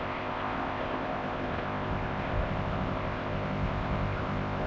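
Steady background noise with a low mechanical hum that swells from about a second in and eases off near the end.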